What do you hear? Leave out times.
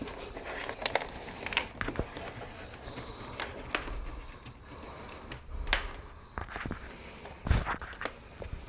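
Rustling and scattered small clicks as a wire is handled and threaded through plastic zip ties along a golf cart's floorboard.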